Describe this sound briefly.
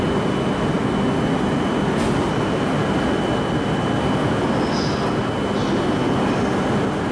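Steady rumble of electric trains running on the tracks.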